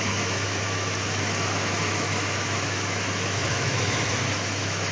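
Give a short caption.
Metal lathe running steadily with a low hum as its cutting tool turns down the bearing seat on an electric motor's rotor shaft, sizing it so the bearing will fit tight.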